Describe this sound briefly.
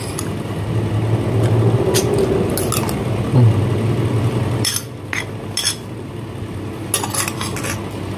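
Metal spoon clinking and scraping against a glass bowl while soup is eaten: irregular sharp clinks scattered throughout.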